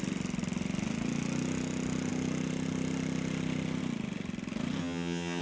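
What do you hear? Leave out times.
O.S. 95 four-stroke engine of a radio-controlled de Havilland Gipsy Moth model running as it taxis over grass, its pitch rising and falling several times as the throttle is worked.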